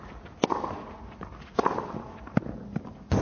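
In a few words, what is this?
tennis ball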